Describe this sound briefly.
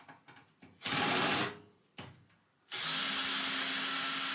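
Makita 18V cordless drill driver running in short bursts to back out casing screws.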